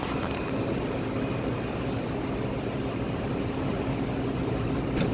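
Steady city background noise from a high floor: a constant hum of traffic and machinery, with one sharp click about four and a half seconds in.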